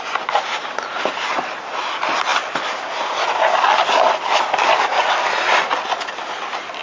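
Cardboard mailer box being pulled open and its flaps folded back by hand: an irregular run of scraping, creasing and rustling cardboard with small clicks.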